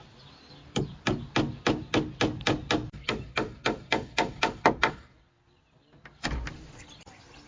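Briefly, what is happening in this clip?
Hammer driving nails into a wooden roof beam.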